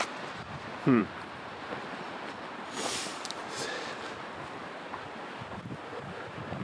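Footsteps on a dirt forest trail over a steady outdoor hiss of wind, with a brief high rustle about two and a half seconds in.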